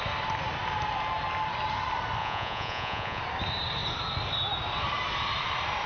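Steady din of a large, busy tournament hall with many volleyball courts in play: crowd chatter, with the thuds of balls being hit and bounced, and a few high held tones about a second long.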